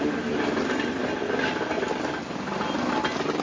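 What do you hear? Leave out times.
Small steam saddle-tank locomotive hauling a goods train past.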